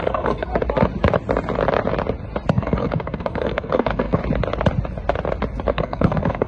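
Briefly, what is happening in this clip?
Fireworks display: a dense, continuous run of bangs and crackles as many shells burst.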